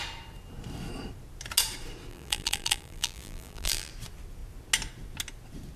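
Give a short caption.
Sharp metallic clicks from an AR-15 lower receiver's fire-control group being function-checked by hand: the hammer snapping forward on trigger pulls, being pushed back to cock, and the safety selector clicking between safe and fire.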